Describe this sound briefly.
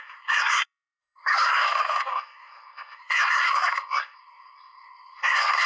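Domestic turkeys gobbling.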